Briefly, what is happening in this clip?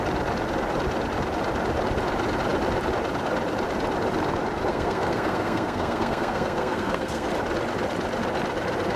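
A 1-inch-scale Little Engines Pacific live steam locomotive running along the track, heard from the riding car: a steady, dense mix of steam exhaust and wheels on rail.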